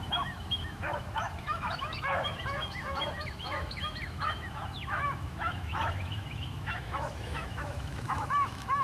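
A pack of beagles baying in the distance, many short overlapping voices calling steadily while they run a rabbit track.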